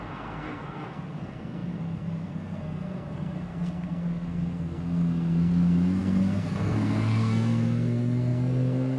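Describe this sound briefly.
Ferrari F355's 3.5-litre V8 with a Capristo exhaust, driving past at low revs.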